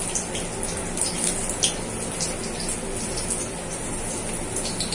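Gram-flour (besan) pakoras frying in mustard oil in a kadhai on a medium-to-low flame: a steady, gentle sizzle with scattered small crackles.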